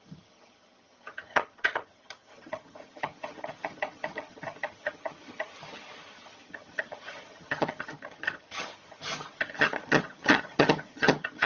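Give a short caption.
Screws being turned out of a Vorwerk VR100 robot vacuum's plastic housing with a screwdriver.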